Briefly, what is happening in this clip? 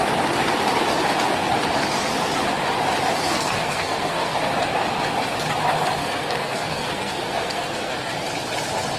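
Miniature steam train running on 7¼-inch-gauge track, its wheels clicking over the rail joints and the carriages rumbling.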